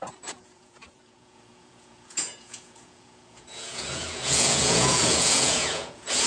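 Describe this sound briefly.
Cordless drill driving screws into 2x4 lumber.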